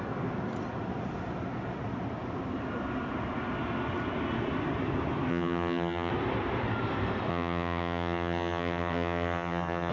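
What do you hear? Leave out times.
Boeing 737 BBJ's CFM56-7 turbofan engines rumbling and whining as the jet comes in to land and touches down on a wet runway.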